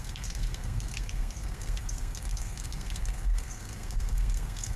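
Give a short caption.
Rain during a thunderstorm: a crackling patter of many scattered drop taps over a low, uneven rumble.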